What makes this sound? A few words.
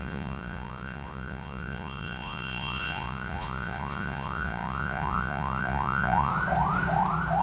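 siren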